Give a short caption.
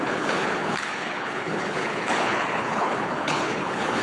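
Ice hockey play: skates scraping and hissing on the ice, with several sharp clacks of sticks and puck.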